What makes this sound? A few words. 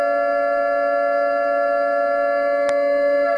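siren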